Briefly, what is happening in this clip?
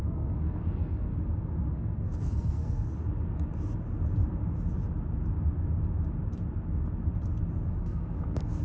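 Steady low rumble of a car's engine and tyres on the road, heard from inside the cabin while driving.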